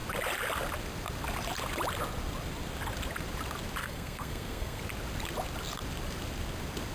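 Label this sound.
water splashing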